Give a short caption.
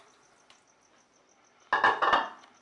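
Vegetables sizzling in hot oil in a kadai.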